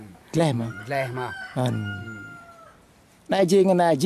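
A rooster crowing once in one long drawn-out call that ends about two-thirds of the way through.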